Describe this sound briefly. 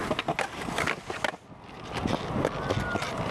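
Skateboard wheels rolling over concrete, with sharp clacks of the tail popping and the board landing during flatground tricks.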